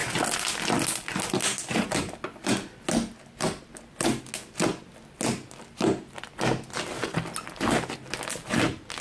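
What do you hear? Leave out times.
Crunchy slime being kneaded, pressed and squeezed by hand, giving dense crackling and popping.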